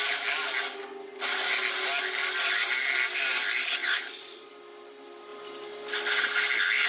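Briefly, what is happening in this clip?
Reciprocating saw cutting a chamfer into a block of cedar, the blade rasping through the wood. It cuts in three spells.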